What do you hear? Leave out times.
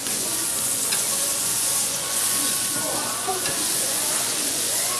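Food frying on a hot griddle with a steady sizzling hiss.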